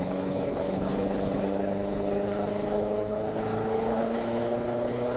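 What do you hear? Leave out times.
Alfa Romeo 4C's turbocharged four-cylinder engine revved while stationary.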